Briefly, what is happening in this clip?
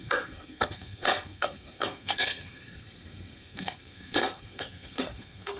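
Hard plastic toy iron being handled and turned over: scattered sharp clicks and taps of plastic.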